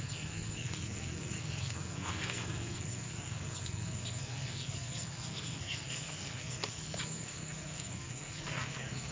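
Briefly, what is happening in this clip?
Rural field ambience: a steady high insect drone over a steady low rumble.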